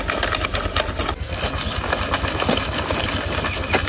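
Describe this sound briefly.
Garlic being chopped in a hand-operated chopper: irregular clicks and knocks over a steady background hiss.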